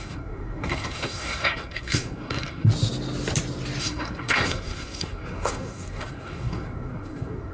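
Sheets of paper and vellum being handled: faint rustling with light crinkles and a couple of sharper snaps, about two and four seconds in.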